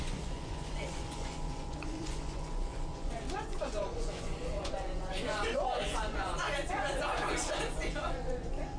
Bad Vilbel, Germany - Urban Train in the Frankfurt area
Frankfurt, Bad Vilbel Sud
Train arrival outside sound, entering the train and departing within the train.
Recorded with Zoom H6, Zoom Shotgun SGH-6 with wind muffler.